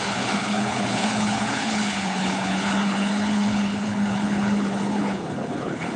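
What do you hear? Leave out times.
Ford Power Stroke turbo-diesel V8 of a lifted F-250 mud truck held at high, steady revs while its tires churn through deep mud and water.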